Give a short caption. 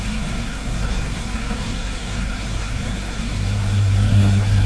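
A steady low droning hum.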